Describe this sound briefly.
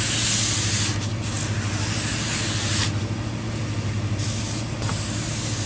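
A cloth rag wiping over sanded plastic bumper trim with panel prep degreaser: a continuous scratchy swish with brief breaks between strokes, over a steady low hum.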